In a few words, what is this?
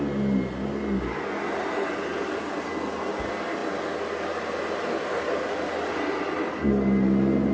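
vacuum cleaner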